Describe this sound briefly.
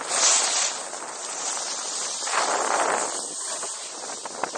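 Snowboard sliding and carving over packed snow.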